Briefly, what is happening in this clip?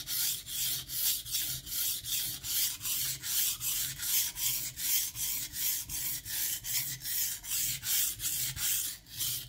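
Ryuko santoku blade being stroked back and forth on a wet whetstone.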